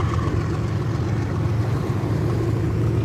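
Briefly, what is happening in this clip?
Steady engine drone with wind rushing over the microphone, heard from a moving motorcycle. The bike's engine blends with the diesel locomotive of a freight train running alongside.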